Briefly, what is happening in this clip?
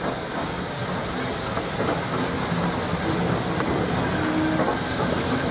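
LNER A4 Pacific steam locomotive No. 4464 'Bittern' moving slowly past, its steam hissing steadily.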